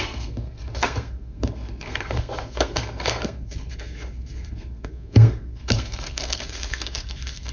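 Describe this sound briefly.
Trading card pack wrapper being torn open and crinkled, with scattered light taps and clicks of cards being handled.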